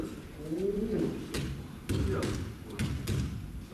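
An aikido partner thrown to the tatami mats: a loud thump of the body landing about two seconds in, with several sharper slaps and knocks of hands and feet on the mats around it. A short murmur of voice comes about a second in.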